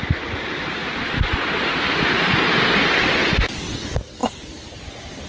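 Surf breaking and washing up the sand, with wind buffeting the microphone in occasional low thumps. About three and a half seconds in, the surf sound cuts off abruptly, leaving a quieter background with a couple of sharp knocks.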